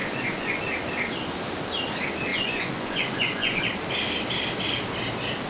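Northern mockingbird singing: a string of varied short phrases, with chattering runs, quick sweeping notes and rapid repeated notes, over a steady background hiss.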